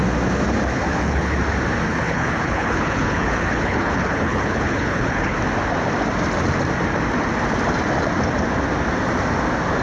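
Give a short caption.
Steady city street traffic noise as vintage Budapest trams approach along street track.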